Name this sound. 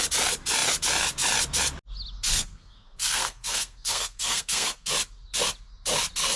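spray gun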